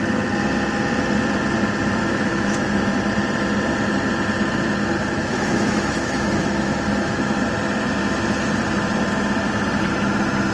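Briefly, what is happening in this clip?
Komatsu mini excavator's diesel engine running steadily as the machine digs a trench.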